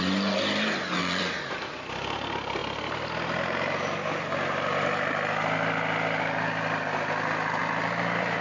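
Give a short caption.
Land Rover 4x4 engines revving hard and dropping back as the vehicles push through a deep muddy rut and climb a mud bank; the engine pitch rises and falls repeatedly.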